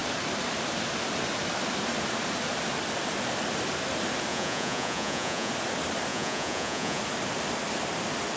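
Mountain stream cascading over boulders: a steady rush of white water.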